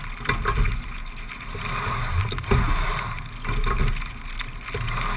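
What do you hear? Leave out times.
Single racing shell being sculled at a steady low rate of about 17-18 strokes a minute: water running along the hull.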